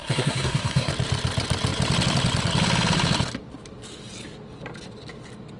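Industrial sewing machine running: a rapid rhythmic stitching clatter that gets louder toward the end and stops about three and a half seconds in. A few faint clicks follow.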